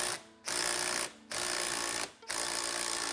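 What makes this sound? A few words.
impact wrench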